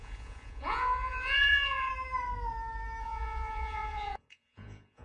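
Domestic tabby cat giving a single long yowl that rises quickly at the start, then holds and slowly falls for about three and a half seconds before cutting off suddenly.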